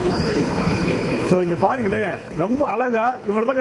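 A kids' battery-powered ride-on scooter's electric motor and gearbox whining as it pulls away, a steady high whine that cuts off about one and a half seconds in. After that, a voice calls out in rising and falling tones.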